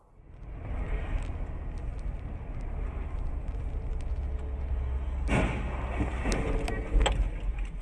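Car collision picked up by a dashcam inside a moving car: steady road and engine rumble, then a sudden crash about five and a half seconds in. A quick run of further bangs and crunches follows, loudest a little after seven seconds.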